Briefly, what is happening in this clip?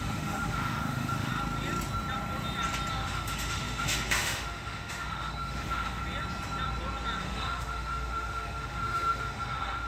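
Railway level-crossing warning alarm sounding a steady two-note tone.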